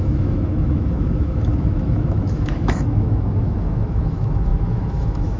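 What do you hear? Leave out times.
Steady low road rumble of a car driving at speed, heard inside the cabin, with four short sharp clicks scattered through it.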